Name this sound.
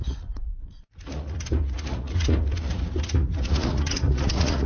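ratchet drive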